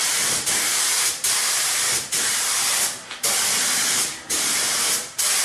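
Compressed-air paint spray gun hissing as it sprays automotive paint, in about seven passes of under a second each with brief breaks between them.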